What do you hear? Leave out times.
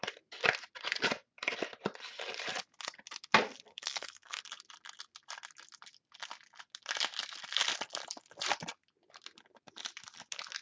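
Foil wrapper of a football trading-card pack being torn open and crinkled by hand, with irregular crackling and a few sharp snaps.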